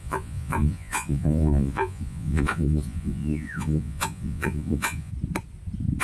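Hammer tapping the shells of mangrove snails against a log, a run of sharp knocks about two a second, knocking off the shell tips so the snails can be cooked.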